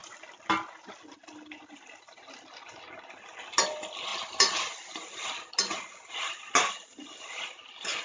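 Metal slotted spoon clinking and scraping against a stainless steel pressure cooker as paneer cubes are stirred into the masala: one sharp clink near the start, then a run of clinks and scraping from about four seconds in.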